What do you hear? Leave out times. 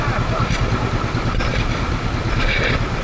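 Small engine of a wooden outrigger boat running steadily under way.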